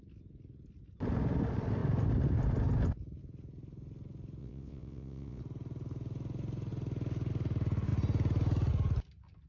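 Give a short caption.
Small step-through motorcycle riding along a dirt track, its engine running with loud wind and road noise. After a quiet gap and a short loud stretch.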